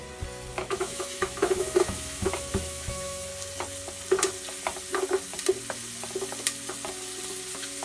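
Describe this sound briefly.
Garlic and diced onion sizzling as they sauté in butter in a pot, with a wooden spatula clicking and scraping against the pot as it is stirred.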